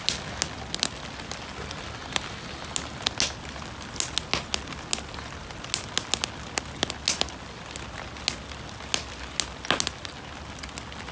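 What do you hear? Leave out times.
Small campfire of split kindling crackling, with sharp, irregular snaps and pops from the burning sticks.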